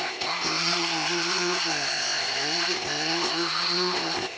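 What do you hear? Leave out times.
Husqvarna 281 XP two-stroke chainsaw at full throttle, ripping a log lengthwise into planks.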